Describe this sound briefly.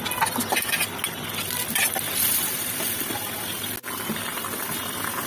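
Fish curry simmering and bubbling in a pan, a faint steady hiss with a few sharp pops and clicks scattered through it.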